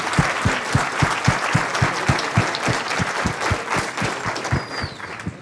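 An audience applauding, many hands clapping together, the applause dying down near the end.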